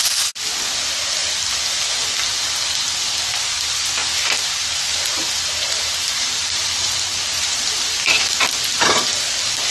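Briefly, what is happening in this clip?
Carrots, green peas and onions frying in a nonstick pan: a steady sizzle, with a spatula stirring and scraping the pan now and then.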